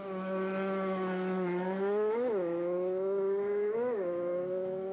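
Enduro motorcycle engine at full throttle on an acceleration run, a high, fairly steady note that twice flares up briefly and settles back, about two and a half and four seconds in.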